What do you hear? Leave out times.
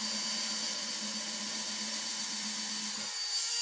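Several sharp snips of Knipex 70 14 side cutters cutting through insulated copper wire.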